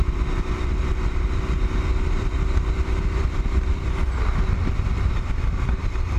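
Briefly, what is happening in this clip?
Motorcycle cruising at steady highway speed: a steady engine drone under heavy low wind rumble on the microphone.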